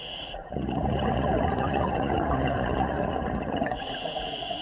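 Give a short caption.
Scuba diver breathing through a regulator, heard underwater.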